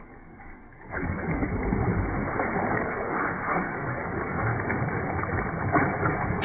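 Slowed-down, deep churning and bubbling of pool water as a tennis racket is swept through it, rising sharply about a second in and holding steady.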